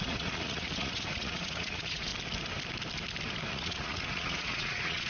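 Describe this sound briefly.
Steady rush of wind over the microphone with the Yamaha MT-07 Tracer's 689 cc parallel-twin engine running under it at a constant motorway cruise, the engine still in its break-in stage.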